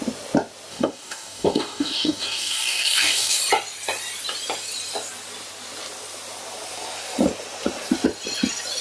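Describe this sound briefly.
Vacuum cleaner running steadily while its floor head is worked over a wooden floor.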